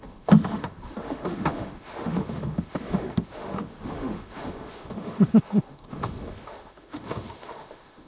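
Inflatable Starboard stand-up paddleboard being slid over rock and ground into the water, giving a run of irregular short scrapes and squeaky rubs. Dragging the board like this risks damaging it.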